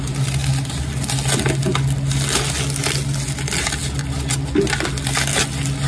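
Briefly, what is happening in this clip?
Bubble wrap being popped between fingers: a run of sharp, irregular pops with crinkling of the plastic, over a steady low hum.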